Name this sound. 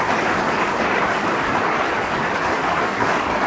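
applause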